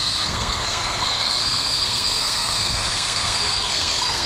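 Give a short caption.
Brazing torch flame burning steadily with a loud hiss while copper refrigerant line joints are brazed on a replacement condenser coil. The tone of the hiss sweeps up and down a few times.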